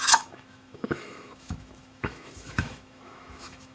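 Collapsible stainless steel cup being handled: a short metallic clatter of its nesting rings at the start, then a few faint taps and knocks as the extended cup is set down and settled.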